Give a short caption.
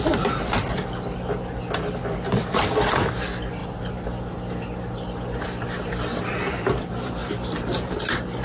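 Cardboard packaging being handled and pried open by hand: irregular rustles, scrapes and sharp taps of cardboard.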